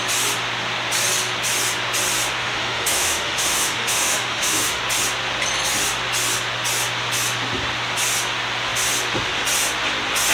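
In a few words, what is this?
spray paint can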